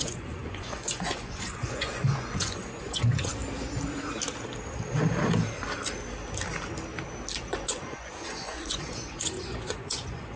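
Close-up chewing and lip-smacking of people eating chicken by hand, with many small wet mouth clicks. A few dull thumps are heard, the loudest a little over two and a half seconds in.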